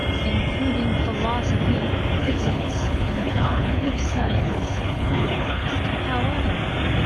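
Dense layered noise collage of several recordings playing at once: a steady, thick wash of noise with short pitch glides and buried voice-like sounds running through it.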